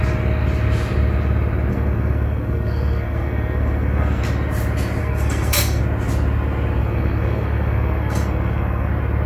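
Steady low background rumble, with one sharp click about five and a half seconds in.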